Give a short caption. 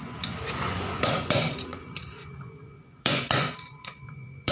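Hammer striking a metal drift to drive a new ball bearing into a Yamaha Mio Sporty's CVT pulley.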